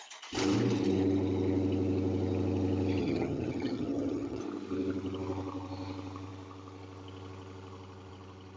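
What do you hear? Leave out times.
A Dodge Charger R/T's V8 is started on its stock exhaust. The starter cranks briefly.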